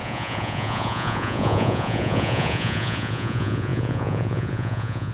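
A motor engine running with a steady low hum, growing louder about two seconds in and staying strong after.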